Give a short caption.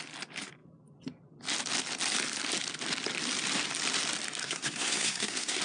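Black plastic poly mailer bag crinkling and rustling as it is handled and cut open with scissors.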